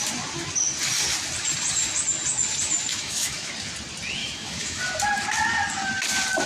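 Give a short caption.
Birds chirping and calling outdoors, with a few short, sharp sounds mixed in.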